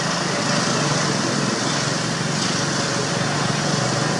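Steady outdoor background noise with a low hum and an even hiss, no distinct events.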